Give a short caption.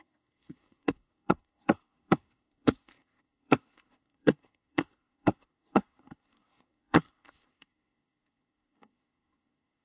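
Small axe hewing a wooden stake braced on a stump.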